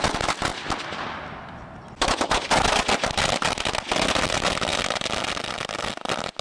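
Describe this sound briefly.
A firecracker celebration roll going off: a long, rapid, continuous chain of sharp bangs.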